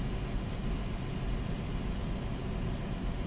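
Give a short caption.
Steady, loud machinery drone without pitch changes, with a few faint clinks of hand tools against metal pump parts.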